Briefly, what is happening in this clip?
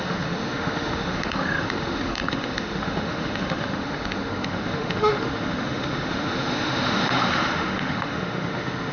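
Vintage two-stroke scooter engine running under way on a wet road, with wind and road noise.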